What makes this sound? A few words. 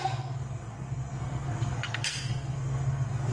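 spatula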